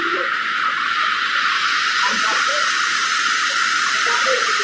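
Steady rushing of a flowing, rain-swollen stream: an even hiss with no engine running.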